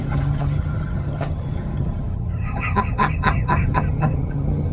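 A man laughing in a run of short, sharp bursts, about four a second, starting about halfway through and stopping before the end. A steady low hum sits underneath.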